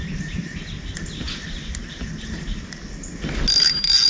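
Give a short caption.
Spinning fishing reel cranked in several short bursts of whirring with a high gear whine, as a lure is retrieved.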